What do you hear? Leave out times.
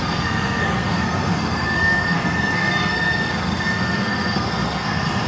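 Steady drone of an aircraft's engines heard from inside the cabin, a constant rumble with a thin steady high-pitched whine over it.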